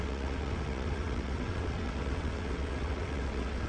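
Steady background hum and hiss of room tone, even throughout with no distinct events.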